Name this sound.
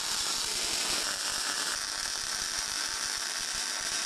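welder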